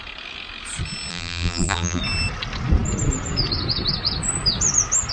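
Small birds chirping in quick repeated phrases over a low rumble of wind and road noise from a moving bicycle. The rumble starts about a second in and is the loudest sound.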